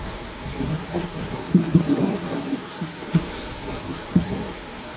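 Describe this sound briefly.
A few dull knocks and thumps with low rumbling handling noise.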